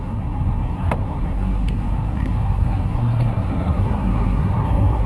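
Steady low rumble of wind and road noise on a bicycle ride, with two sharp clicks, about a second in and near the end.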